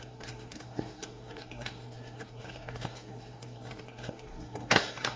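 Tarot cards being shuffled by hand: a run of small papery flicks and clicks, with one sharper snap about four and a half seconds in as a card comes free of the deck.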